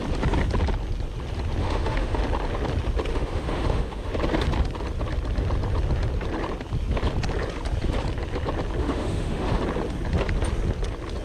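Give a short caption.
Mountain bike going down a dirt downhill course: wind buffets the microphone, the tyres run over the ground, and the bike knocks and rattles over bumps all through.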